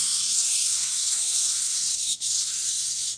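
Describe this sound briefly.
Small wind-up clockwork motor of a toy elephant running and whirring as the elephant walks.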